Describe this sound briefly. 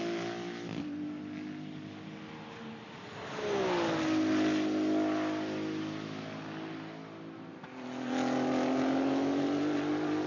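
Maserati MCXtrema's twin-turbo 3.0-litre V6 at full throttle on track: several rising runs of engine pitch, each cut by a sudden drop at an upshift.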